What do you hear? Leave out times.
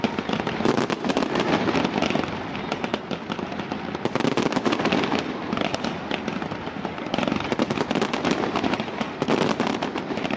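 Large fireworks display: an unbroken, rapid barrage of launches and bangs with crackling.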